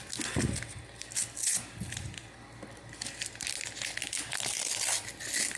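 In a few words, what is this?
card pack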